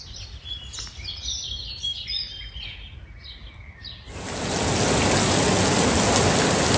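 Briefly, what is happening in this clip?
Small birds chirping and singing, many short calls.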